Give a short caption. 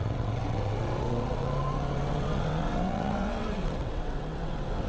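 Kawasaki Ninja 650R parallel-twin engine idling with an even, pulsing throb.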